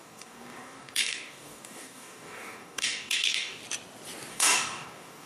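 Metal hand tools clinking against a brass cable connector and a steel bench as pliers and a thin metal tool are handled. There is a sharp clink about a second in, a quick cluster of clicks around three seconds, and another clink near five seconds.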